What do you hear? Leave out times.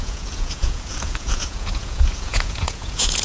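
Red deer hinds grazing and stepping through dry leaf litter and twigs right beside the camera.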